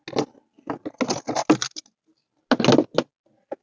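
A string of quick clicks and rattles, with a louder clatter near three seconds in: a hand working the Jeep Wrangler's plastic lower dash trim back into place beside the ignition, with the keys on the ignition key ring jangling.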